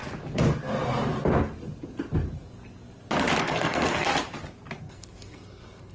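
A few sharp knocks and thuds of things being handled around a kitchen counter, the loudest a little over a second and about a second in. Then a brown paper treat bag rustles for about a second as a hand reaches into it.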